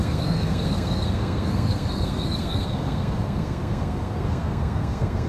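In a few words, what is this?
bird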